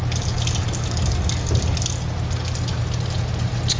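Bathroom sink faucet running steadily, its stream splashing over a hand into the basin, left running while waiting for the hot water to come through. A steady low hum runs beneath it.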